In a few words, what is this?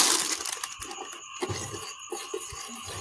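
spoon stirring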